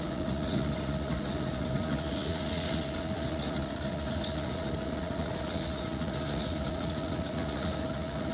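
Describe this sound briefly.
Freight train wagons rolling slowly past on the adjacent track, the wheels clattering over the rail joints with a steady rumble.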